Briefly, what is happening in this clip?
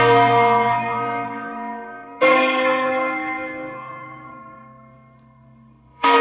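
A concerto of eight swinging church bells, Fratelli Barigozzi bells tuned in B♭, rung one stroke at a time. It gives about fourteen single strikes of different pitches at uneven spacing, each ringing and fading.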